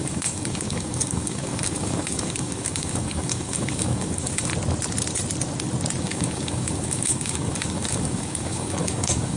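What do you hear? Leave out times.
Wood fire crackling, with a low steady rumble of flames under frequent irregular pops and snaps, a few of them markedly louder.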